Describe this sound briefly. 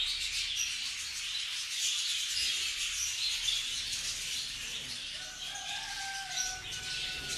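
A colony of budgerigars chattering and chirping together, many birds at once in a continuous high twittering.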